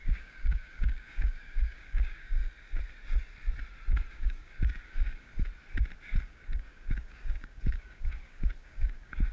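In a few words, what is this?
footsteps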